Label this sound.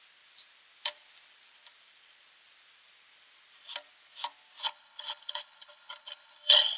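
knife cutting leather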